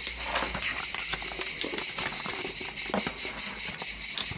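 Insects chirping in a steady high pulsing rhythm, about four pulses a second. Over it come light handling clicks and rustles from the plastic mop parts and cardboard box, with one sharp click near the end.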